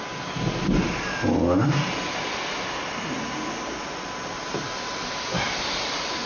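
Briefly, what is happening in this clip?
Slow deep breathing in a quiet room over a steady hiss and a faint constant tone.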